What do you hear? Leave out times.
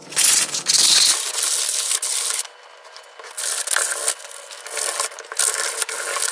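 Sandpaper rubbed by hand over wood, rasping strokes.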